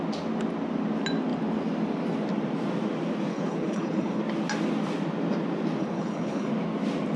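A few light clinks of chopsticks against stainless-steel bowls and a metal tray, the sharpest about four and a half seconds in, over a steady low hum.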